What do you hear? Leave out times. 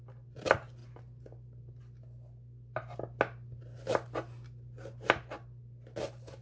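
Kitchen knife slicing a red onion into half-rings on a wooden cutting board.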